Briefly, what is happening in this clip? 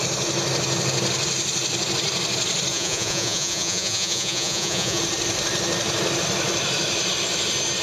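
Helicopter turbine engine and rotor running steadily, a loud rushing hiss with a whine.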